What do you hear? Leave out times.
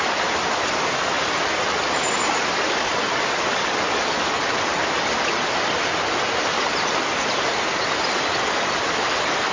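A thin stream of cold 95% ethanol trickling steadily into a beaker of strawberry extract, an even, unbroken splashing trickle. It is being poured to precipitate the DNA.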